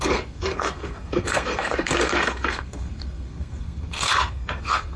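Crispy baked pea puff snacks crunching as they are bitten and chewed: a run of short, sharp crackles over the first three seconds, then a louder crunch a little past four seconds.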